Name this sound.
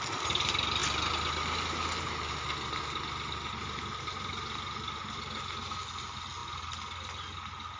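tractor engine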